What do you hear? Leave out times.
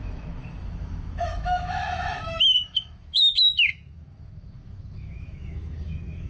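Orange-headed thrush singing in six loud bursts of quick, high notes.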